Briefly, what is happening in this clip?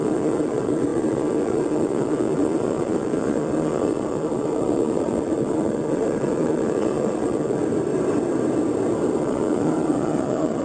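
Steady roar of the air blast feeding a charcoal-fired bucket furnace while it melts aluminum, running on without change.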